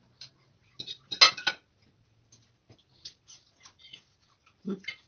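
Metal forks and knives clinking and scraping on plates as two people eat, with a cluster of louder clinks about a second in.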